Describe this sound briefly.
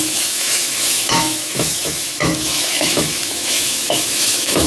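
Metal spoon scraping and knocking against a metal pan as fried onion, sweet pepper, celery and tomato paste are scraped out.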